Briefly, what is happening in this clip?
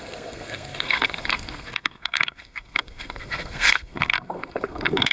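Underwater sound through a camera housing.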